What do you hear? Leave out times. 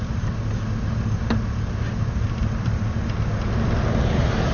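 Pickup truck driving.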